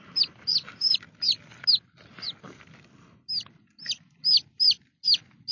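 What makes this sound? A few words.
bird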